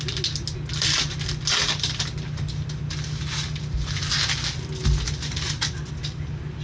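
Gloved hands handling wrapped trading card packs and cards: a run of crinkles and rustles, with the sharpest crackles about a second in.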